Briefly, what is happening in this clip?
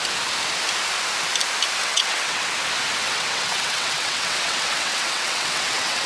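Steady hiss of small waves washing onto a sandy beach.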